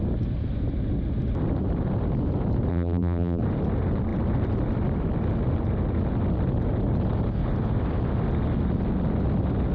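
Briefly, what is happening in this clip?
Heavy wind buffeting the microphone of a moving motorcycle riding through cold rain.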